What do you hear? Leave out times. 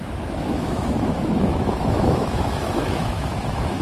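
Strong wind buffeting the microphone in a constant low rumble, over surf breaking and washing up a sand beach.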